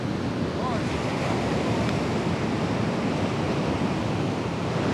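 Ocean waves washing onto the shore in a steady rush, with wind blowing across the microphone.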